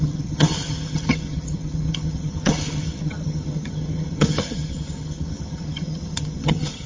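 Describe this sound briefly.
Axe chopping into a fallen mangrove log.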